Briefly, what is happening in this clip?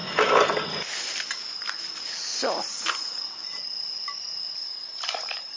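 Crickets chirring in a steady, continuous high drone.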